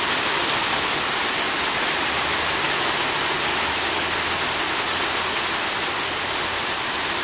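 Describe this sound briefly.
Heavy rain falling steadily on a plastic roof and a concrete patio, an even continuous hiss.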